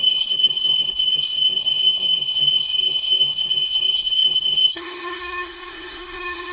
Sound effects > Objects / House appliances
Electromagnetic Field Recording of Christmas Tree LED #001 Short
Electromagnetic field recording of a Christmas Tree LED (Light Emitting Diode) Electromagnetic Field Capture: Electrovision Telephone Pickup Coil AR71814 Audio Recorder: Zoom H1essential
christmas, coil, electric, electrical, electromagnetic, field, field-recording, LED, light, Light-Emitting-Diode, magnetic